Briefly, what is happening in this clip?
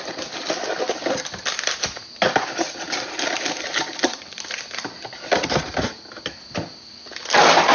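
Cardboard trading-card box being torn open and its foil card packs slid out and handled: irregular crinkling, tearing and rustling of cardboard and foil wrappers.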